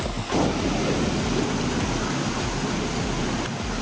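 Mountain stream rushing over rocks and boulders, a steady wash of running water.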